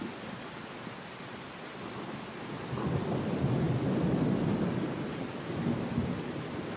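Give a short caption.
Steady rain falling.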